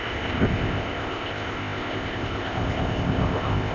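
Class 66 diesel-electric locomotive approaching slowly with a freight train, its EMD two-stroke V12 engine running with a steady low rumble, together with the noise of its wheels on the rails.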